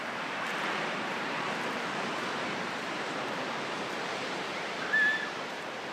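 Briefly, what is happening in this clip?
Ocean surf washing over a rock shelf, a steady rushing.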